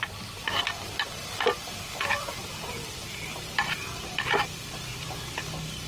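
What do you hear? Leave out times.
Shredded ginger sizzling as it drops into a wok of hot soybean oil, with a dozen or so sharp taps and scrapes of a metal spoon pushing it off a wooden board.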